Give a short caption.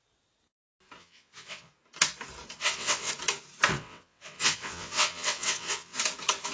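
Rapid, irregular clicking of the metal toggle switches on a wooden 'useless box' as they are flicked on and off, with a few heavier knocks.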